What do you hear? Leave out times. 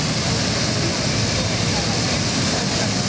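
Traffic running through a flooded road: a steady hiss of tyres and spray on standing water over the low rumble of car and motorcycle engines.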